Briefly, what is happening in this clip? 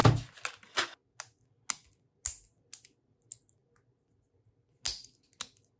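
Plastic Lego bricks clicking and snapping together as they are handled and pressed into place.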